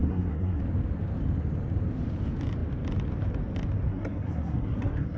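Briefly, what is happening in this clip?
Steady low wind rumble on the microphone over open water.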